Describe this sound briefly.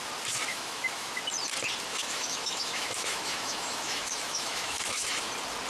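Paintbrush dabbing and scraping red gloss paint over the gear wheel of a Millers Falls No. 118 breast drill, giving irregular light taps and bristle scratches against the metal.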